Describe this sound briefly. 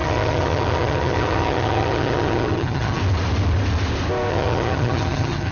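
Horn of a BNSF GE Dash 9-44CW diesel locomotive sounding a chord in a series of long blasts.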